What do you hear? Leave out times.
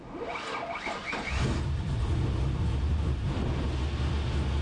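Chevy 5.3 L LS V8 idling steadily.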